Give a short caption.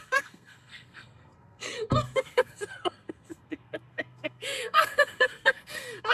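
A woman laughing hard, in quick repeated bursts of laughter that come in several fits.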